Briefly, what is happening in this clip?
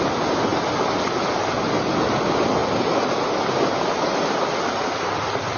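Steady rushing of sea waves, slowly swelling and easing.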